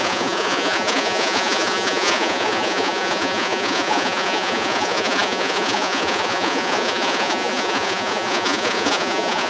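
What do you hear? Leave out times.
Fast mountain river running over rocks and rapids: a steady, even wash of running water.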